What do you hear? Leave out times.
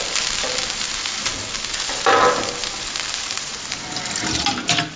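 Chicken pieces and bacon-wrapped sausages sizzling steadily on the non-stick grill plate of a Silvercrest PD-8919 raclette grill. Now and then kitchen tongs clack and scrape on the plate as pieces are lifted off.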